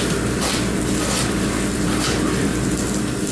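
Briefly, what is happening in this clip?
Salmon nuggets sizzling in a frying pan with a little oil: a steady crackling hiss.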